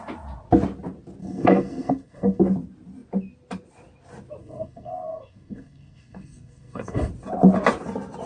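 Wooden clamping-jig battens and blocks being handled and set down on a guitar neck: a series of sharp wooden knocks and clatter. The loudest knock comes about one and a half seconds in, and a denser cluster of knocks comes near the end.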